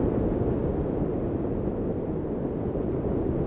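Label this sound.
rumbling noise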